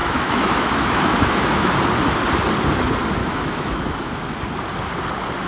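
Small sea waves washing in over boulders at a rocky shoreline and foaming back out: a steady rush of surf that swells about half a second in and eases off toward the end.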